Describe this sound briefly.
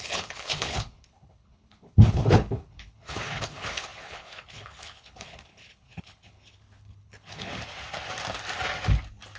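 Clear plastic packaging crinkling and tearing in irregular bursts as it is handled and pulled open, with a few knocks of the box and its contents.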